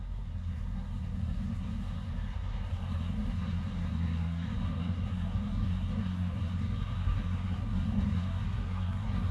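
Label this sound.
diesel engine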